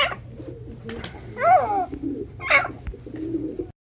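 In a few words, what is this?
francolin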